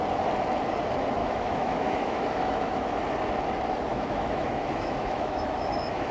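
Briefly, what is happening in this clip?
G scale model freight train rolling past on outdoor garden track: a continuous rolling noise with a steady hum, slowly growing fainter as the locomotives move off and the long line of loaded flatcars goes by.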